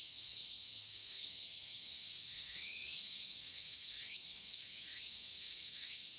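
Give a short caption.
Cicadas singing.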